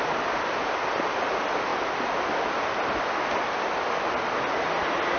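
A steady, even rushing noise with no distinct events, like a wind or ambience bed.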